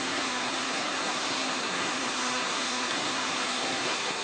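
2000 Dodge Neon's four-cylinder engine idling, heard from close under the hood as a steady hum under an even rushing noise.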